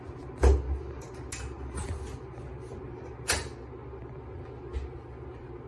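Aluminium leg tubes of a tub transfer bench being handled and slid together by hand: a few light clicks and knocks, with one sharper click about three and a half seconds in.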